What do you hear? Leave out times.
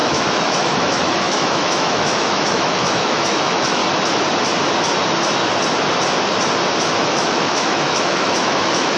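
C12 carding machine running: a steady, even rushing noise of the card at work.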